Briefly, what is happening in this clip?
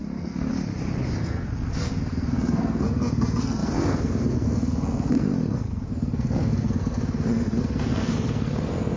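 Dirt bike engine running under way, its revs rising and falling again and again as the bike speeds up and eases off, with wind noise on the microphone.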